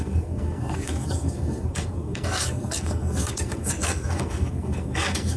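Trading cards and a clear rigid plastic toploader being handled: scattered light clicks and rustles of card stock and plastic, a few sharper ticks about two and a half seconds in and near the end.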